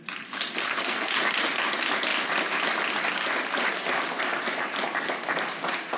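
Congregation applauding: dense clapping that starts about half a second in, holds steady, and tapers off near the end.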